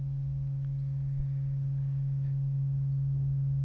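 Steady low electrical hum from the lectern microphone's sound system: one low tone with fainter higher tones above it, growing slightly louder.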